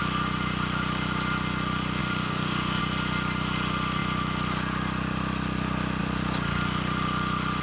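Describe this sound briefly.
McLane gas edger's small engine running steadily, with the blade spinning on freshly replaced, greased spindle bearings. The spindle itself is really quiet, with no bearing grind.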